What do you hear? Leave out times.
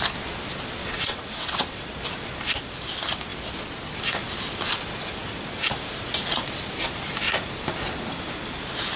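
Game cards being flipped off a stack one at a time.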